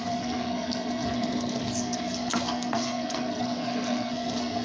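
Wooden spatula stirring chopped onion and green pepper in a nonstick frying pan: a few sharp taps of the spatula against the pan, two close together about halfway through, over a steady low hum.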